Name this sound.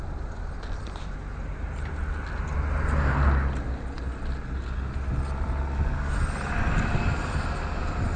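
vehicle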